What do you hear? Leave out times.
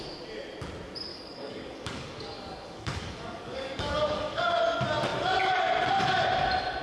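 Live basketball in an echoing sports hall: a ball bouncing on the hardwood court, shoes squeaking, and players and spectators shouting.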